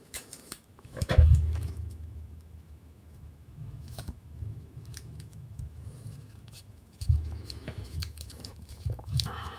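Blue painter's tape crinkling and crackling as fingers press and smooth it around a small taped part, with soft handling bumps about one and a half seconds in and again near the end.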